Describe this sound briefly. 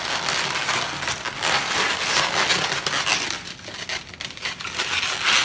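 Latex modelling balloons (160s) rubbing against one another as they are twisted, pinch-twisted and wrapped around the sculpture.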